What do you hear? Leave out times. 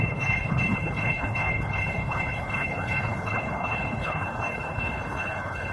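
Grade-crossing warning bell ringing steadily over the low rumble of an approaching train.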